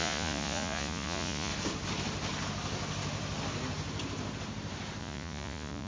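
Steady low engine hum with a constant pitch, under wind rushing on the microphone.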